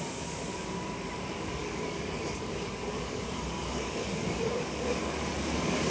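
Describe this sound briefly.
Two coupled Newag Impuls 45WE electric multiple units pulling away, their traction drive giving a slowly rising electric whine over the noise of the wheels on the rails.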